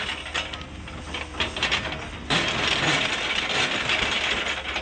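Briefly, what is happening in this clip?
Cat 314E excavator ripping hard bedrock with a steel ripper tooth: loud, irregular scraping, grinding and cracking of rock as the tooth is dragged through, over the steady running of the diesel engine.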